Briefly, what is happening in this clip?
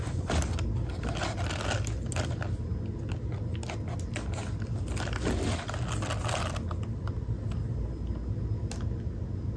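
Handling noise from a leather Hermès Evelyne shoulder bag being opened and turned in the hands.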